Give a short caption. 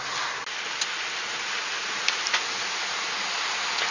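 Heavy rain and wet-road tyre noise heard from inside a moving car's cabin, a steady hiss that grows gradually louder.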